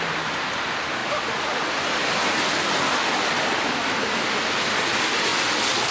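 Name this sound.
street ambience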